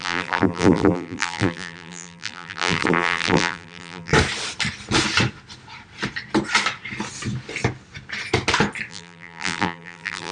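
A puppy snuffling and scrabbling over a sketchbook while its paper pages are handled, heard as a string of short, irregular rustles and scratches. The loudest comes at about three to three and a half seconds in.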